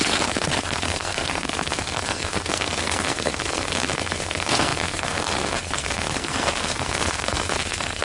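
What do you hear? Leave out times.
Shovel digging and scraping into wet, stony soil and tipping it into a wheelbarrow: irregular scrapes and knocks.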